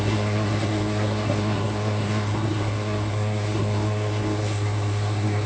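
Wood-Mizer LT70 Wide band sawmill's diesel engine running steadily, a constant low hum under an even mechanical noise.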